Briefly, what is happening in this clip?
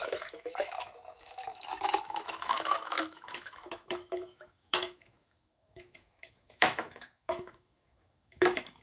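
Bottled milk coffee poured from plastic bottles over ice into glasses, the pour rising in pitch as a glass fills. Ice clinks, and there are sharp clicks of bottle caps and bottles set down on the table.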